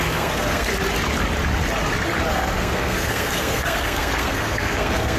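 Meat frying in hot oil in a huge plov cauldron, a steady sizzle.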